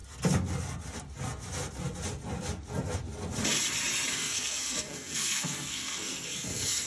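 A brush scraping and breaking up ash and pellet debris inside a pellet smoker's firebox in quick repeated strokes. About three and a half seconds in, a vacuum hose takes over, sucking up the ash and dust with a steady rushing hiss.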